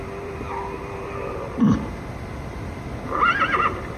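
A single heavy thump about two seconds in, then a short, wavering whinny of the winged horse near the end.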